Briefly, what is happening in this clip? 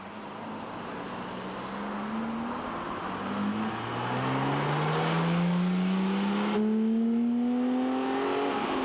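Supercar engines accelerating hard as cars pull away, the engine note climbing and dropping sharply at each upshift.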